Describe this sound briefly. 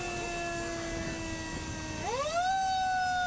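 Fire engine siren heard from inside the cab.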